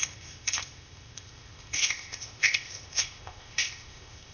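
Handheld pepper grinder cranked to crack black peppercorns: a series of short, crisp grinding crunches at irregular intervals.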